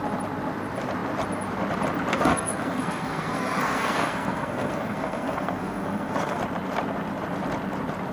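Street traffic and road noise heard from a moving electric bike: a steady rumble, a sharp knock about two and a half seconds in, and a vehicle passing close by around three and a half to four and a half seconds in.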